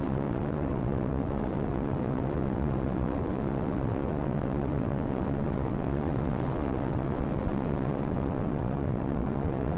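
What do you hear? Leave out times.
Loud, steady rush of wind over the microphone of an action camera riding on a Multiplex EasyStar RC model plane in flight.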